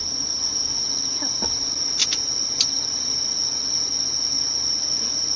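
Crickets chirring in a steady, continuous high-pitched chorus, with two sharp clicks a little over one and a half seconds in, half a second apart.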